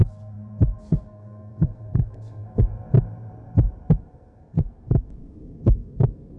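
Heartbeat sound: a deep double thump, lub-dub, repeating about once a second, over a steady low hum whose deepest part thins out about halfway through.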